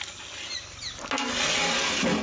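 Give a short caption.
Chicken curry cooking in a large aluminium pot.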